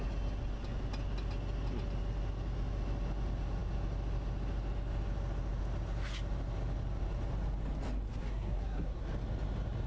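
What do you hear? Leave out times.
Steady engine drone and road noise heard from inside a vehicle's cab while driving through a highway tunnel.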